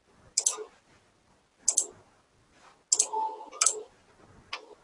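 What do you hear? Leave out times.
Computer mouse clicks.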